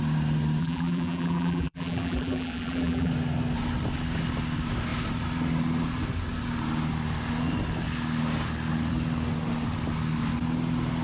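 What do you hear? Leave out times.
Longtail boat engine running steadily at speed, with water rushing and spraying along the wooden hull.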